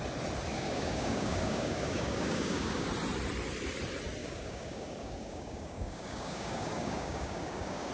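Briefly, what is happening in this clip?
Ocean surf breaking and washing up a sandy beach.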